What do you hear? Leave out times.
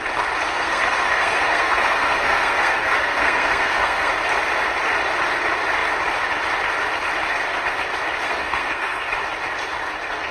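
A large congregation applauding.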